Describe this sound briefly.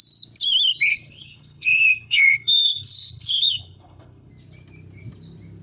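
Male oriental magpie-robin singing.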